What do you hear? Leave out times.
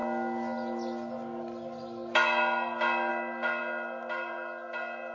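Church bell ringing: one strike that rings on.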